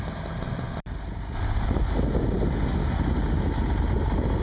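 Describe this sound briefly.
Fire apparatus diesel engines running at idle at a fire scene, a steady low rumble.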